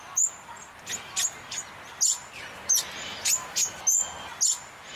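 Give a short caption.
Double-eyed fig parrot calling: a rapid run of short, sharp, high-pitched chirps.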